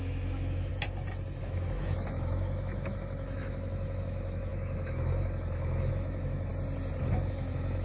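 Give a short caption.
JCB 3DX backhoe loader's diesel engine running steadily under load while the backhoe arm pushes soil, with a steady hum above the engine note. Three sharp knocks stand out.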